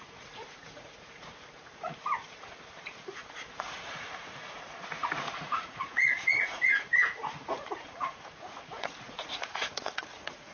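Twelve-day-old Barbet puppies squeaking and whimpering while searching for their mother to nurse. There are a few short high squeaks about one and a half seconds in and a run of five quick squeals around the middle, followed by scattered clicks and rustling.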